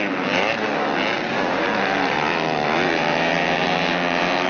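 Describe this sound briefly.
Several 110cc motocross bikes racing on a dirt track, their engines revving up and down in pitch as the riders accelerate, shift and ease off through the corners.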